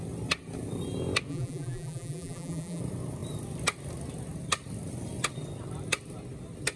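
A series of sharp knocks at a fairly even pace, about one every three-quarters of a second, over a steady low background rumble.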